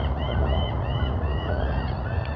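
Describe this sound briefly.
A large flock of birds calling continuously, many short arched calls overlapping into one dense chorus, over a low steady rumble.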